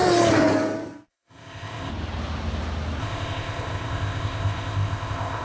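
A loud whoosh lasting about a second, then steady vehicle noise, a low hum under a hiss, for the rest.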